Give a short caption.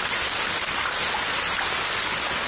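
Steady rain falling on earthenware onggi jars and their lids: an even hiss of rain with many separate drops ticking on the pottery.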